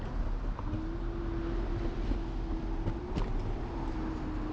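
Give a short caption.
Electric scooter motor whining from the handlebars.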